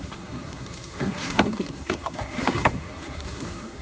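Pedal-drive kayak on the move, with a low rumble of wind on the microphone, water sounds and scattered light knocks and clicks from the hull and drive as it is pedalled and turned.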